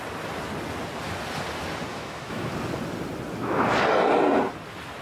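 Humpback whale blow: a single exhalation lasting about a second, just past the middle, over a steady wash of sea.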